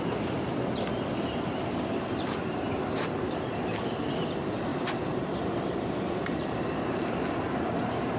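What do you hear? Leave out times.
Insect trilling: a high-pitched, fast-pulsing buzz in long phrases separated by short breaks, over steady low background noise, with a few faint sharp clicks.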